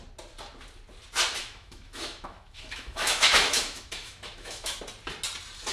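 Fencing footwork on a concrete floor: quick steps and shoe scuffs, with a longer, louder scraping rush about three seconds in as one fencer drives forward in an attack.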